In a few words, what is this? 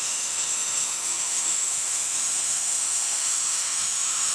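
circular saw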